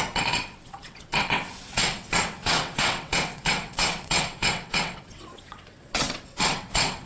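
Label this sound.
hammer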